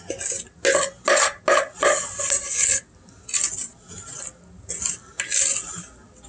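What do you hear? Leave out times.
A utensil scraping the inside of a glass mixing bowl in short, irregular strokes with light clinks, as bread batter is scraped out into a loaf pan.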